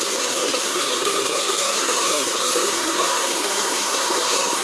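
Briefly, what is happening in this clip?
Steady mechanical whirring noise, unchanging throughout, like a motor or blower running.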